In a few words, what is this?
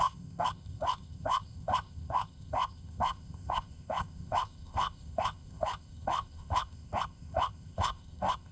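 bird call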